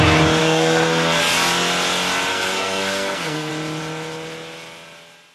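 Seat Leon Supercopa race car engine heard from inside the car, running at fairly steady revs with a step in pitch about three seconds in, fading out to silence near the end.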